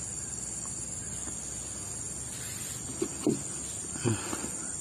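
Steady high-pitched insect chorus, crickets chirring without a break. A few soft knocks come a little past halfway, one of them sharper and louder than the rest.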